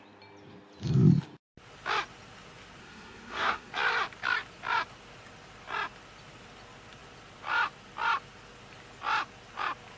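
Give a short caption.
Cattle lowing in a long series of short calls that fall in pitch, over a steady ringing chime.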